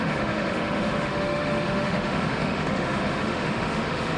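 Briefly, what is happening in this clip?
Turbo diesel engine from a 2002 Land Rover Defender, fitted in a Series 109, running steadily under way. Its note climbs slowly.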